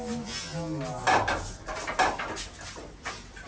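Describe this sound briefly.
Wooden boards and offcuts knocking and clattering together as they are pulled from and sorted on a lumber rack.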